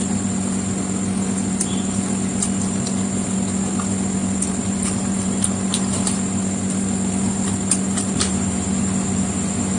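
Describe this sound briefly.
Close eating sounds of fried chicken lollipops eaten by hand: scattered short clicks and smacks of chewing and fingers picking at the meat, about a dozen in all, over a steady low hum with a thin high whine.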